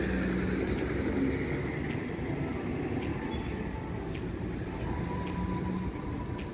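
Steady rumble of city street traffic, with a faint high tick about once a second.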